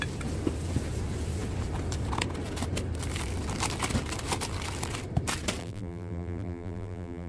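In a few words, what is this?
metal parts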